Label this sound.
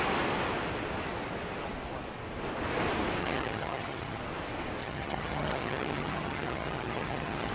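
ocean waves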